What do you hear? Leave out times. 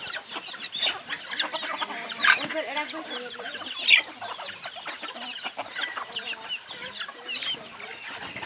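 A flock of free-range hens and roosters clucking and calling continually as they forage. A few short, sharp sounds stand out louder than the rest.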